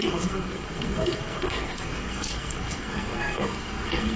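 Metal tongs and scissors clicking against each other and the grill plate as pieces of grilled pork belly are turned and cut: scattered light, irregular metallic clicks.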